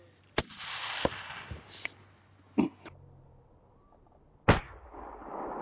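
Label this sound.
rifle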